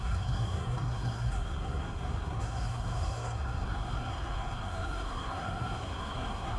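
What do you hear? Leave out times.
Radio-controlled Fumotec Komatsu HM300 articulated dump truck model driving loaded over sandy ground, with a steady whine from its electric drive and gears.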